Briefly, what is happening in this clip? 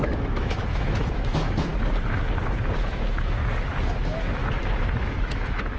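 Wind rumbling on the microphone as an electric mountain bike is ridden, with scattered clicks and knocks from the bike rattling over rough ground.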